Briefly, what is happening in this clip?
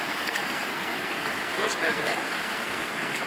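Shallow river rushing steadily over stony riffles and small rapids.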